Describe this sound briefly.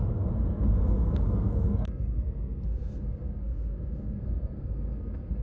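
Car engine and road rumble heard from inside the cabin while driving, steady and low.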